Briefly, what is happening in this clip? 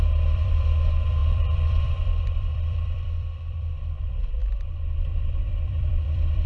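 Motorcycle engine and wind noise picked up by a camera on the moving bike: a steady heavy low rumble with the engine note slowly rising and falling as the bike runs through the bends.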